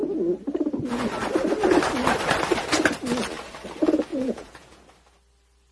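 Pigeons or doves cooing in a run of low, wavering calls, with a rushing hiss over the middle of it; the cooing fades out about four and a half seconds in.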